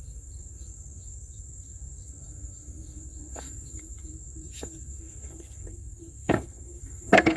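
Steady high-pitched drone of crickets and other insects, with a quieter low chirp repeating rapidly underneath. Near the end come two sharp knocks, the second the loudest.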